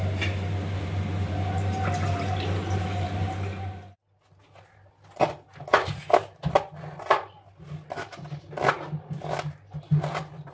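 A steady, loud hum with a wavering tone over it, cutting off suddenly about three and a half seconds in. Then a kitchen knife dices half an onion on a plastic cutting board: a dozen or so sharp chops at an uneven pace.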